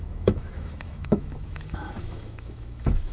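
Footsteps climbing into a motorhome over its step and onto the floor: a few separate, irregular knocks over a faint low hum.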